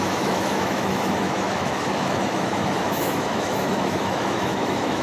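Rock-and-roll rotational moulding machine running, a steady, even mechanical rumble as it rocks and turns the mould during heating.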